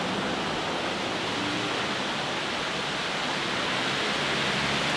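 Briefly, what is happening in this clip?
Heavy rain falling, a loud, even hiss.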